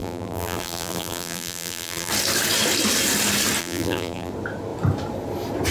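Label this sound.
water tap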